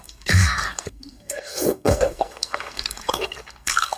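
Close-miked eating sounds: a loud breathy exhale after a drink of water, then wooden chopsticks clicking and scraping against a plastic takeout container as they pick up rice cakes from thick rosé sauce.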